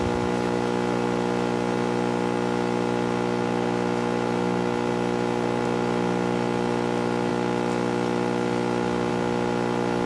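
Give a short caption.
A steady hum of several held tones.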